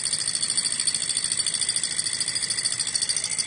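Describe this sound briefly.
Alpha-type hot-air Stirling engine model running steadily on its alcohol burner, a fast, even mechanical rhythm from its pistons, crank and flywheel.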